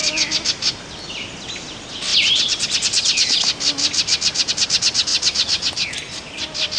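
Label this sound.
birds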